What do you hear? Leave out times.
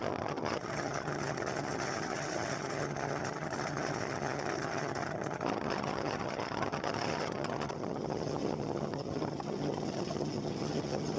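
Strong wind buffeting the microphone over rushing, splashing water on a rough sea.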